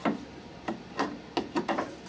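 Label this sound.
metal lathe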